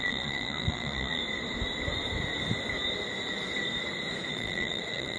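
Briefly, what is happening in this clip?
Night insects, crickets among them, chirping in a steady high-pitched chorus, with a low rumble underneath.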